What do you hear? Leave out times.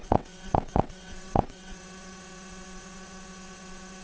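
Steady, faint electrical hum with a buzzing tone, broken by sharp clicks.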